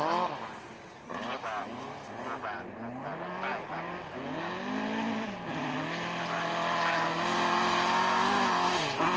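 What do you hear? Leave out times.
Rally car engine revving hard on a snowy sprint stage.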